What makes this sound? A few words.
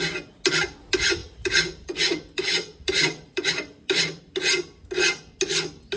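metal file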